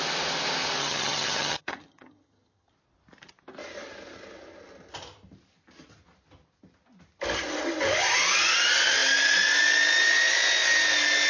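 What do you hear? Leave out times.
Portable table saw cutting through a long wooden board.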